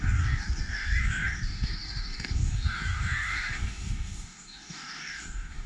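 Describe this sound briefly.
Birds calling in countryside.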